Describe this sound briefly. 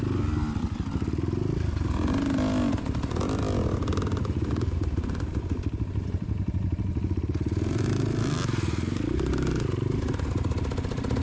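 Dirt bike engine running continuously, its pitch rising and falling as the throttle is worked on and off.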